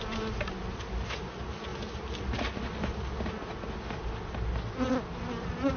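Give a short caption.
Many honeybees flying around a hive opened for inspection, a dense steady buzz.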